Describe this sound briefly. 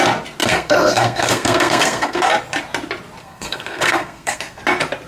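Fingers tapping and knocking on a thin printed metal tin box and shifting it on a glass tabletop: a quick, uneven run of sharp tinny clicks and clanks.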